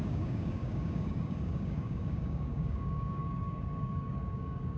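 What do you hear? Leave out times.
Cabin noise of a Boeing 737-800 rolling on the ground, heard from a seat over the wing: a steady low rumble from its CFM56-7B engines, airflow and the wheels.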